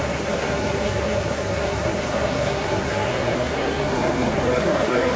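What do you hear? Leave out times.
Vacuum pump of a comforter vacuum packing machine running, a steady hum of several fixed tones over a low rumble.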